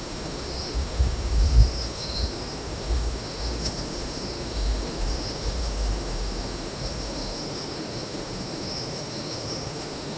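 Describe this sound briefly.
An insect chirps over and over in short trains of rapid pulses.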